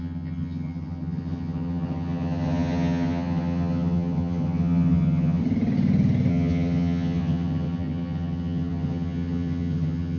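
Low engine rumble of a motor vehicle going by, swelling over a few seconds and then easing off, cut off sharply near the end.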